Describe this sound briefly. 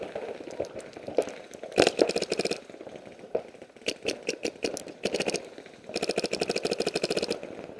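Paintball markers firing in rapid bursts of shots, with single pops in between.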